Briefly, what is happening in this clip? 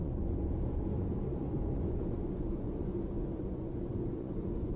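Steady low road and tyre rumble inside the cabin of a Lexus RX 450h cruising at speed.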